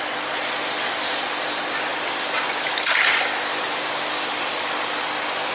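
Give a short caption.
Water splashing in a shallow basin as a hand grabs black ranchu goldfish.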